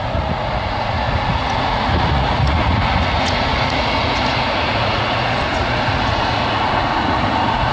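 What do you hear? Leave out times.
Diesel engine of a John Deere tractor running steadily as it pulls a loaded grain trailer.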